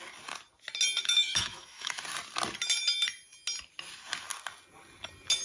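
Pizza cutter wheel clinking and rattling against a plastic tub as it is rolled through kinetic sand: several sharp clinks with a short metallic ring come in clusters, about a second in, near the middle and near the end, with soft scraping of sand in between.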